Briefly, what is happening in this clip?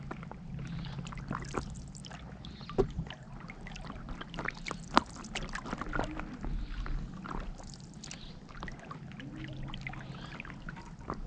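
Stand-up paddleboard paddle strokes.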